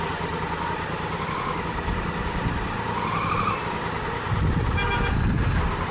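Honda Africa Twin CRF1000L's parallel-twin engine running at low speed in slow city traffic, with the rumble of the cars around it. From about four and a half seconds in, wind buffets the microphone as the bike moves off, and a short beep sounds about half a second later.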